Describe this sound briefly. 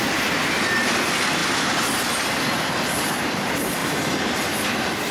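Locomotive air horn sounding three blasts.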